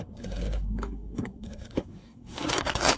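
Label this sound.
sewing machine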